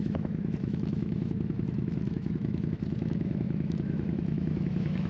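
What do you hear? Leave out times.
An ATV engine idling close by, a steady fast pulse, with a few clicks and rustles from a hard-shell storage case being opened and hand-warmer packets being handled.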